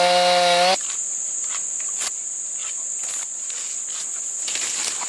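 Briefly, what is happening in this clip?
Chainsaw running at high revs while cutting down a small pine tree.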